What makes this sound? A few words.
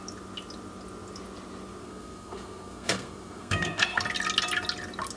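ice water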